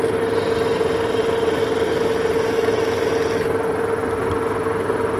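Metal lathe running with a steady whine, its spindle turning a metal bar in the chuck. For about three seconds a faint high scraping sits on top as a hand deburring tool is held to the end of the spinning bar. The sound cuts off suddenly near the end.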